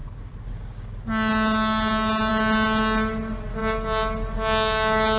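Horn of an approaching locomotive sounding a single-pitch note: one long blast of about two seconds, two short toots, then another blast of about a second, over a low rumble of the oncoming train.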